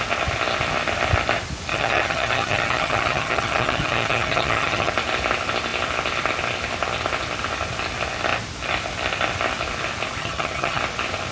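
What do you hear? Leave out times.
Heathkit SB-310 shortwave receiver's loudspeaker giving out steady static hiss as the main dial is tuned across the 40-meter amateur band.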